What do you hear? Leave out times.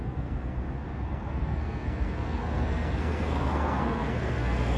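Road traffic: several vehicles passing one after another over a steady low engine hum.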